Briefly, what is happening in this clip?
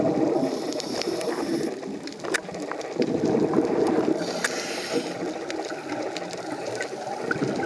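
Scuba regulator breathing underwater.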